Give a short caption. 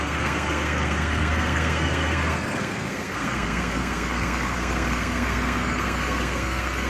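Engine and road noise inside the cab of a moving large vehicle: a steady low drone with a haze of tyre and wind noise.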